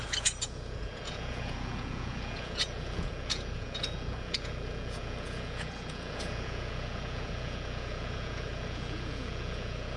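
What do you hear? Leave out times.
Ford pickup truck engine idling steadily, with a few light clicks scattered through.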